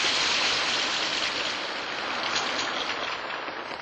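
Hundreds of spring-loaded mousetraps snapping shut and ping-pong balls bouncing off them in a dense clatter, like heavy rain: a mousetrap model of a nuclear chain reaction. The clatter thins and fades toward the end.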